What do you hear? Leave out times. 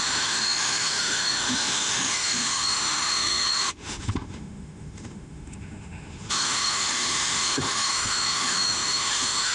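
Cordless drill spinning a carpet brush attachment to scrub shampoo into car floor carpet: a steady high motor whine with scrubbing noise.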